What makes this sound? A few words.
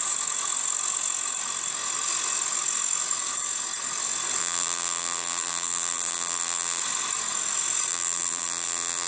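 drill press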